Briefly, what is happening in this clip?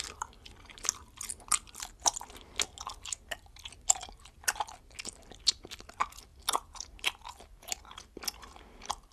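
Bubblegum being chewed with the mouth open.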